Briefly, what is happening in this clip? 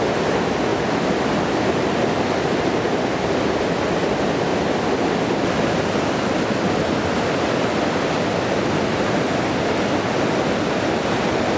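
Whitewater of a fast mountain river rushing steadily.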